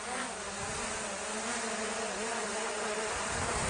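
Two small DJI Mini quadcopters, a Mini 4 Pro and a Mini 3 Pro, hovering close together: a steady buzzing propeller whine, the two slightly different in pitch. Wind rumbles on the microphone underneath.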